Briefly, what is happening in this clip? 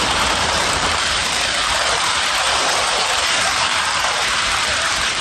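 HO scale model trains rolling on sectional track: a steady rushing hiss of metal wheels on the rails.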